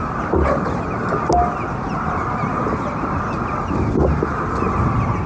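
A large flock of white chickens clucking in a steady murmur, with a few louder single calls; the sharpest comes about one and a half seconds in.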